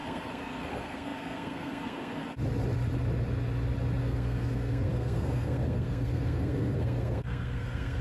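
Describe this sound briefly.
Small boat's engine running under way, a steady hum with a low drone.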